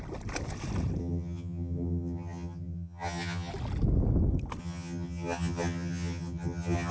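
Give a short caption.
A hooked redfish thrashing and splashing at the water's surface several times as it is drawn to the net, over a heavy low rumble of wind on the microphone.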